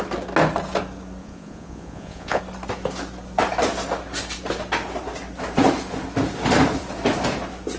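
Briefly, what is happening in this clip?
Carded action figures being handled: plastic blister packs and cardboard backs rustling, tapping and clicking in scattered bursts as one card is put away and the next picked up. A steady low hum runs underneath.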